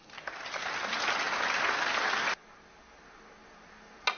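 Audience applauding for about two and a half seconds, cutting off abruptly. Near the end, one sharp click of a snooker cue tip striking the cue ball.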